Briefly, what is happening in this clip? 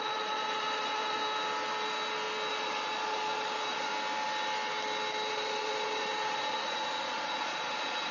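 Vacuum cleaner running steadily with a constant motor whine, sucking dust out of an old CRT television's chassis while a brush scrubs over the circuit board and plastic, adding scratching and a few sharp clicks.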